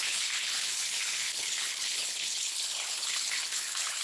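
Water spraying from a hose and splashing onto tiled walls and floor, a steady spray with fine spatter throughout.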